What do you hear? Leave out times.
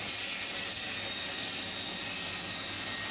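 Automatic log segment sawing machine running with a steady drone, its saw cross-cutting raw logs into short rounds.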